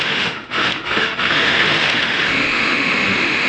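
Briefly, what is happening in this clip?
Mini electric food processor chopping chunks of Parmesan cheese.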